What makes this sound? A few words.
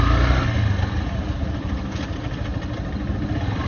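motorcycle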